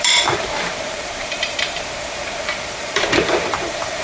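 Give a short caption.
Small craft items handled on a tabletop: a few scattered clicks and knocks.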